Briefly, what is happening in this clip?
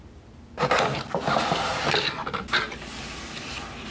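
A box cutter slitting packing tape and plastic wrap on a parcel, with scraping, tearing and crinkling.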